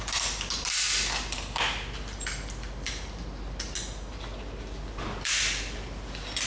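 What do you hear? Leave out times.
Clicks and clatter of metal climbing hardware, carabiners and a rope descender.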